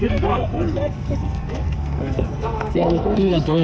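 Several teenage boys talking indistinctly while walking, with a closer voice louder near the end, over a low steady rumble.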